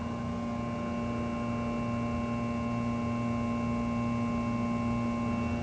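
Steady electrical hum made of several held tones, the lowest the strongest; one of the middle tones drops out near the end.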